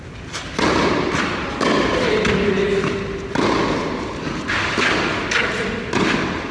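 Tennis rally: a serve, then the ball struck back and forth by rackets and bouncing, about eight sharp hits at uneven intervals. Each one echoes in a large indoor hall.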